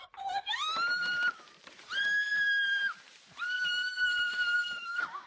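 A young woman screaming as ice water is poured over her: three long, high-pitched screams, the first rising in pitch, then shorter cries near the end.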